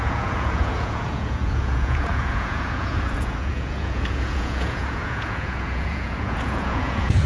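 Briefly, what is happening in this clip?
Street traffic: cars passing along a road over a steady low rumble.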